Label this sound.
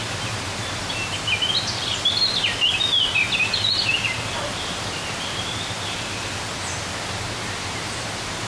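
bird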